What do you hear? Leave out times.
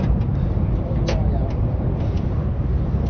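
Wind rumbling steadily on the microphone in an open field, with faint voices in the background and a few sharp clicks.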